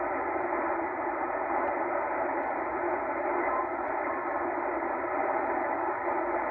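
Steady shortwave static hiss from a Tecsun H-501X receiver in USB mode as it is tuned up through an empty stretch just above the 20-metre amateur band, with no station heard. The hiss is thin and cut off at the top, as through a single-sideband filter.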